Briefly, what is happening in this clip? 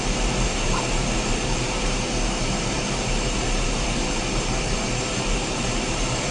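Disco DAD 321 dicing saw running steadily with its blade spindle spinning during the blade measurement setup: an even machine whir and hum.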